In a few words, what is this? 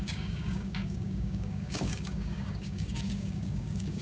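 plastic wrap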